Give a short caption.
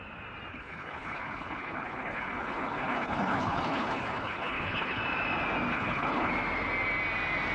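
Eight TF33 turbofan engines of a B-52H Stratofortress on landing approach: jet noise with a high whine, growing louder as the bomber comes in low.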